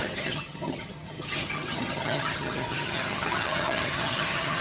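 Water running in a steady, even rush.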